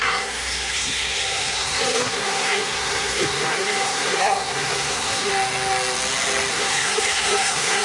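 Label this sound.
angle grinder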